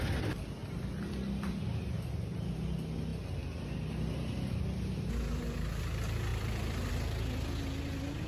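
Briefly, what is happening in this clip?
Busy city street traffic noise.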